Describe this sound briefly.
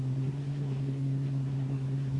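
A boat motor running with a steady low hum.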